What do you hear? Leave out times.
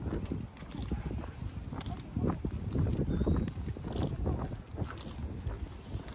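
Footsteps of a person and a leashed dog walking on a paved path, irregular steps over a steady low rumble.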